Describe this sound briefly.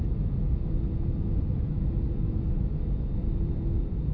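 Cabin noise inside an Airbus A320 on the ground: the steady low rumble of the idling jet engines and airframe.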